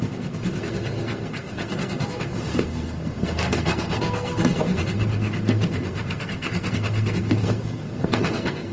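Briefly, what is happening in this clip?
Colored pencil scratching on paper in continuous drawing strokes.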